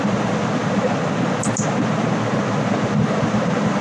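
Two quick clicks of a computer mouse button about one and a half seconds in, over a faint steady hiss.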